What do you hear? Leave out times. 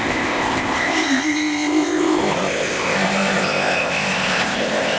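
Porsche 997 GT3 Cup's flat-six racing engine heard from inside the cockpit, accelerating hard with its pitch rising and falling several times as the driver lifts for corners and shifts up through the gears.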